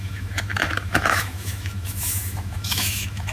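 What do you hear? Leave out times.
A page of a glossy photobook being turned by hand.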